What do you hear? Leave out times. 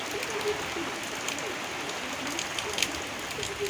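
Steady rain falling on garden foliage and wet ground.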